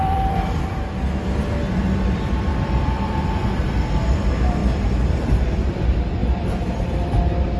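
ÖBB Nightjet passenger coaches, including bi-level sleeping cars, rolling slowly past as the trainset is pushed into the platform. The wheels rumble steadily on the rails, with faint high squeals coming and going.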